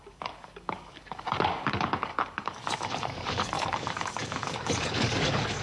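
Horse hooves clip-clopping, sparse at first, then a dense, louder run of rapid hoofbeats from about one and a half seconds in.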